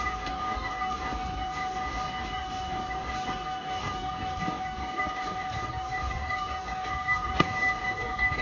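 NS DD-AR double-deck train running slowly in along the platform: a low rumble with a steady high-pitched whine of several pure tones, and one sharp click about three-quarters of the way through.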